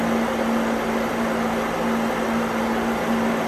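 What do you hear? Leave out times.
Thermomatic Desidrat Exclusive dehumidifier running: a steady low hum with an even rush of air from its fan.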